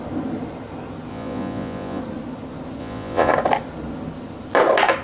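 Two short clattering clicks of small hard objects about a second apart, the second louder: makeup brushes and product cases being handled and set down.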